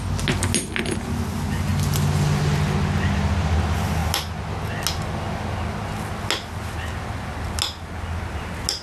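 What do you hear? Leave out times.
Pressure flaking a chert preform with a copper-tipped flaker.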